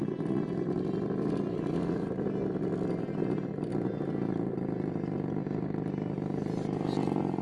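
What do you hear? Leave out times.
Traxxas TRX-4 Rubicon RC crawler's electric motor and geared drivetrain whirring steadily under load as it crawls over dirt.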